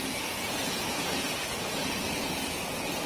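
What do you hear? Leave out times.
Passenger train passing close by, its wheels clattering over the rail joints.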